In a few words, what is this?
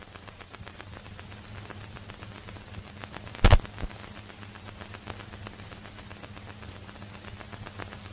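gunshot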